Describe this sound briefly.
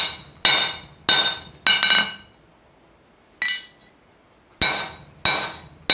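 A hammer striking a hand-held tool set on steel on the anvil, each blow giving a sharp metallic ring. A few spaced blows come first.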